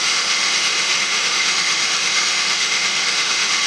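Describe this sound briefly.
Electric motor and gear train of a Meccano model railway crane running steadily, a mechanical whirr with a high whine.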